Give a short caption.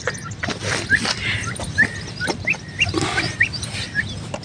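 Grey francolin chicks giving soft, short, high chirps scattered throughout while they forage.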